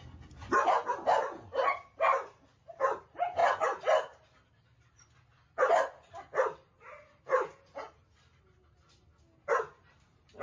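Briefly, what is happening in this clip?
Three-week-old Aspin puppies barking in short bursts.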